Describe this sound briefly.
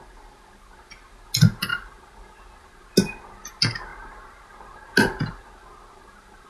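Scattered faint clicks of computer keyboard keys and mouse buttons, irregularly spaced with quiet gaps, as a line of code is typed.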